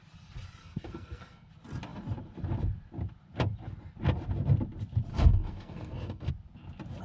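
Irregular knocks and scrapes of a car door's window glass being worked down into the door and onto the window regulator by hand, glass and metal bumping the door frame, with the loudest knock about five and a half seconds in.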